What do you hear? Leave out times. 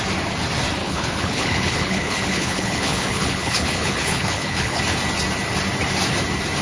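Refrigerator crushing and sorting machinery running: a steady industrial din with crushed metal and plastic fragments rattling continuously through the equipment. A faint high whine comes and goes over a low motor hum.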